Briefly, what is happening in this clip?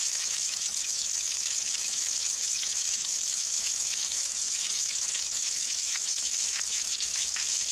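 Rain falling steadily: an even, unbroken hiss of water with a fine patter of drops.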